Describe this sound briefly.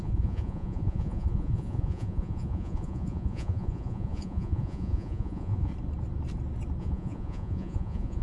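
Eating sounds from fried chicken: short chewing and biting clicks over the steady low rumble of a car cabin.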